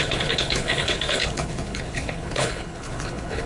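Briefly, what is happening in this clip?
Clicks and light ticking from a computerized sewing machine being handled by hand after a seam: its parts being worked and the thread drawn out.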